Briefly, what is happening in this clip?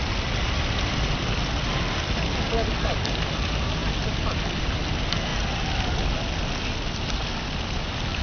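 Steady rushing splash of water from the lion fountains at the obelisk's base, with faint voices of people nearby.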